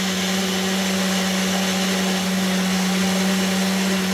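Countertop jug blender running steadily, whipping eggs, mustard and oil into mayonnaise: an even motor whir with one strong low hum under it.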